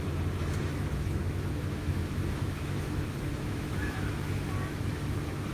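Steady low motor hum that holds an even level, with faint distant voices about four seconds in.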